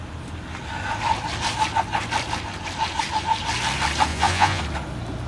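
Nissan Patrol Super Safari's 4.8-litre straight-six running at low revs as it crawls over articulation ramps, the engine note getting louder about three and a half seconds in as it takes load. Over it, a rapid string of short high chirps or squeaks of one pitch, several a second, runs for about four seconds, with one more brief chirp near the end.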